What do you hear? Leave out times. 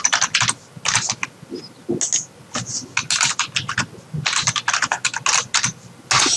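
Typing on a computer keyboard.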